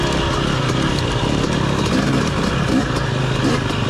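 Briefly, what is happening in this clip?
KTM 250 off-road dirt bike engine running hard.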